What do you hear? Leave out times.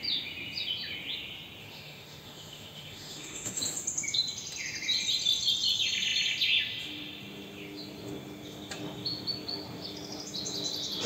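A bird singing in repeated bouts of quick, falling chirps and trills.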